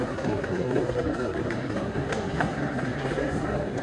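Busy pedestrian street ambience: passers-by talking, with no words made out, over a steady low hum of city noise.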